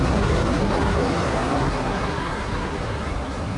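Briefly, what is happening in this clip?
Heavy surf breaking with wind.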